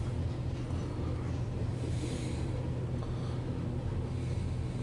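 Loaded coal train's hopper cars rolling past a grade crossing, heard from inside a car's cabin: a steady low rumble of wheels on rail.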